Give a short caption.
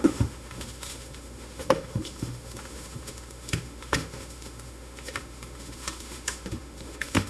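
Metal tongs clicking and knocking against the air fryer basket and a plastic bowl as fried chicken drumsticks are lifted across.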